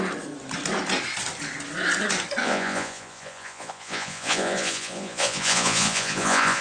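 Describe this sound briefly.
Kooikerhondje puppies play-fighting, with short, irregular yaps, whimpers and growls. Newspaper crinkles and rustles under their paws.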